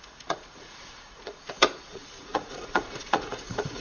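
Hands working cables and small wires inside a metal electrical enclosure: an irregular scatter of light clicks and knocks, the sharpest a little under two seconds in.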